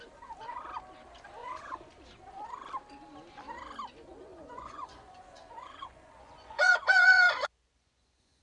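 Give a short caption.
Domestic fowl calling.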